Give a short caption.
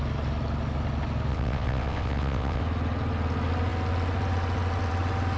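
International 1256 tractor's diesel engine running steadily at an even speed, with a strong low hum.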